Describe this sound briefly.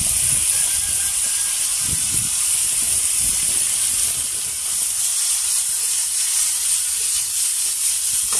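Minced meat sizzling in a frying pan over a wood fire: a steady frying hiss.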